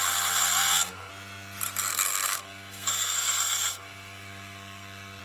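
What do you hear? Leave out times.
A few light scrapes and knocks of parts being handled.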